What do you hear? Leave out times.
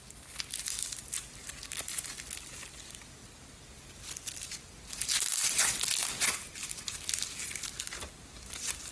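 Yellow floam (foam-bead slime) squeezed and pulled apart by hand, with sticky crackling and tearing.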